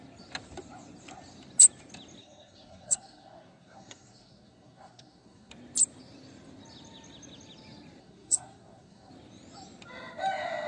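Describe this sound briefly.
Female bananaquit calling.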